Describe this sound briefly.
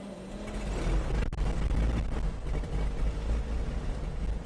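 Light-aircraft piston engine of a Cirrus being started.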